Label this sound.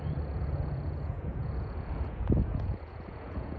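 wind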